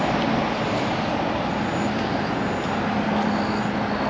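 Steady outdoor background noise, an even rumble and hiss with a faint low hum and no distinct event.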